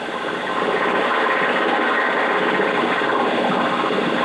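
Dense mechanical rattling and clatter, growing louder over the first second and then holding steady.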